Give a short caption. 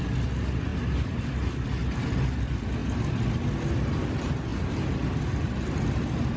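A crowd of performance cars running and revving as they roll out, a steady loud engine din with heavy bass.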